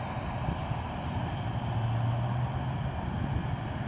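Steady rumble of road traffic, with a low engine hum that swells about two seconds in.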